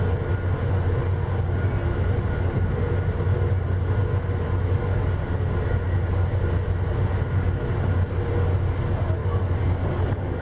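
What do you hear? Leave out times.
Steady rumble of an Amtrak passenger train under way, heard from inside its rear car: wheels running on the rails and the car's running noise, with a faint steady hum above it.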